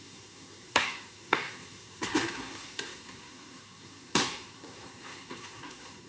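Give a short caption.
Wooden spoon stirring sauce in a stainless steel saucepan, with irregular knocks and scrapes of the spoon against the pot.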